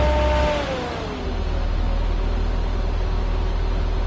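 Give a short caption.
Diesel engine and winch of a converted Rottne H20 forestry machine running hard with a steady whine while it hauls a log in, with occasional clicks of wood.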